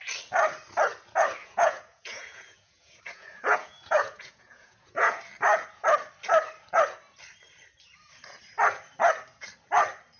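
Five-month-old German shepherd puppy barking repeatedly in quick runs of three to five barks, with short pauses between the runs.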